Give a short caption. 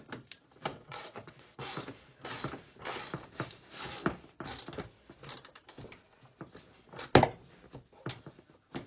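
Ratchet wrench clicking in quick runs as the bolt of an ATV's swingarm pivot is worked loose, with two louder knocks in between.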